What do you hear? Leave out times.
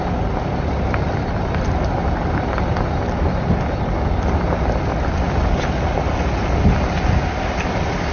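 A 2023 GMC Sierra Denali pickup rolling slowly over gravel, heard from beside a wheel: steady tyre and road rumble with a few short knocks now and then. The owner suspects the knocks come from the rear leaf springs, which have a gap between the leaves and may be shifting.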